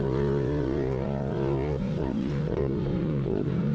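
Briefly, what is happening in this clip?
Single-cylinder four-stroke engine of a Honda CRF50 pit bike with an 88cc big-bore kit and race head, at full race pace. Its pitch climbs and drops over and over as the throttle is opened and closed through the turns and straights.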